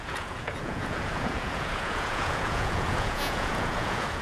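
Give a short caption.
Rush of breaking sea water along the hull of a small sailboat driving through rough seas, with wind buffeting the microphone.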